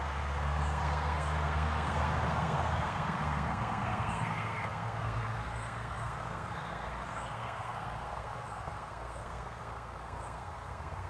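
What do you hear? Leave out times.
Woodland ambience: small birds singing here and there in short chirps and trills, over a steady low rumble and a hiss that slowly swells and fades.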